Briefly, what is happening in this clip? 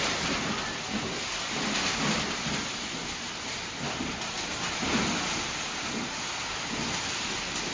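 Heavy rain pouring down and drumming on a corrugated metal roof, a loud steady hiss with irregular low rumbles underneath.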